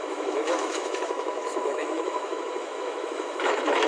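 JCB 3DX backhoe loader working, its diesel engine running steadily while it loads a tractor trolley. Near the end there is a short, louder clatter as the bucket swings clear of the trolley.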